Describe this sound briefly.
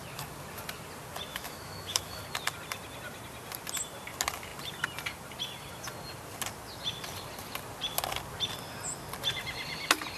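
Steller's jay pecking through a steel bowl of peanuts in the shell: many sharp, irregular clicks and knocks of shells against each other and the metal bowl.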